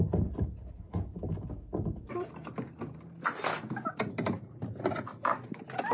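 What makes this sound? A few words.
washing machine repair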